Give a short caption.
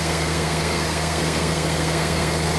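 Large band sawmill cutting lengthwise through a trembesi (rain tree) log: a steady, dense sawing noise from the blade in the wood over the low hum of the saw's motor.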